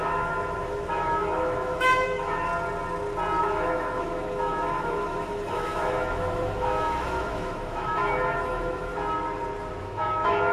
Ménilmontant, Paris - Peal of church bells on Sunday in Paris
On Ménilmontant street in Paris, church bells rang out inviting the faithful to the Sunday mass. at "Église Notre Dame de La Croix". Recorded from the window of a building in front.
Recorded by a MS Setup Schoeps CCM41+CCM8
On a Sound Devices 633 Recorder
Sound Ref: FR160221T01